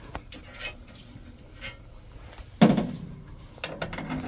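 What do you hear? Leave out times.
Hands working a pipe fitting at a gas water heater's control valve.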